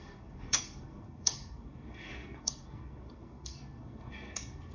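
Close-miked eating of a barbecue rib: sharp mouth clicks and smacks, roughly one a second, over a low steady hum.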